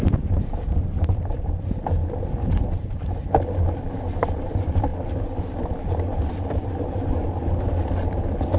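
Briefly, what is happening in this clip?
Steady rumble of wind buffeting the microphone while riding a mountain bike, with tyre noise and scattered short clicks and rattles from the bike.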